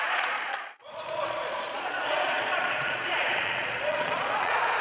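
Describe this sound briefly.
Indoor futsal match sound in a sports hall: the ball being kicked and bouncing on the wooden court, with voices talking over the play.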